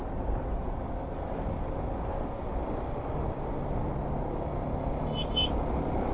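Motorcycle riding along a road: wind rushing over the microphone over the engine's steady running. A few brief high chirps come about five and a half seconds in.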